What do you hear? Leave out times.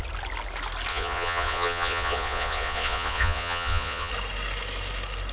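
Scald water sloshing, pouring and dribbling off a chicken carcass as it is dunked and lifted repeatedly in a pot of hot water to loosen the feathers before plucking, in three long bouts of splashing, with a few short knocks.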